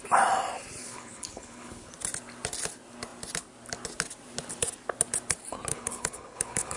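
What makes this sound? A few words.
paper cup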